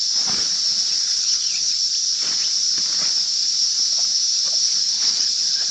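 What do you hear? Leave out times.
Steady high-pitched chorus of insects, unbroken and even, with scattered light knocks and rustles of handling.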